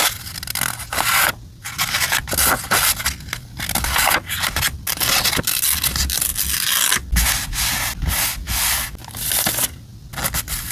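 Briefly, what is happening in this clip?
Close-up paper-crafting handling sounds: paper pieces and a plastic-sleeved sticker pack being picked up and moved, rustling and crinkling, with small taps and clicks from metal tweezers.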